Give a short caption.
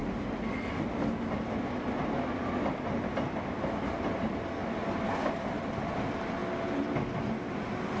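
Running noise inside a JR West 201 series electric train, heard from the MoHa 200 motor car as it travels: a steady rumble of wheels on the rails, with no chopper-control whine because this car does not carry the chopper.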